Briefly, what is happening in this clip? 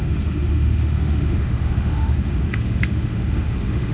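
Steady low background rumble.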